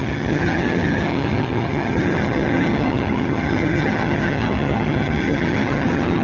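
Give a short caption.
Freight wagons, a boxcar and flatcars, rolling past with wheels clattering over the rails.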